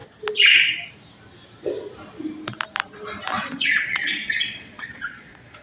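Budgerigars chirping and chattering: one loud chirp just under a second in, then warbling chatter from about four seconds, with a few sharp clicks scattered between.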